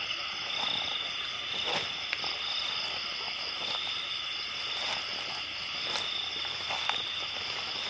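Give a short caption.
Steady night chorus of insects and frogs: a pulsing high trill over fainter lower calls, with scattered soft taps and rustles through wet grass.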